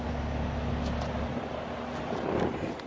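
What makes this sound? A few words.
heat pump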